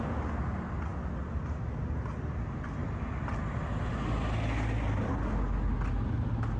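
Street traffic: a car drives past, loudest about four and a half seconds in, over a steady low rumble.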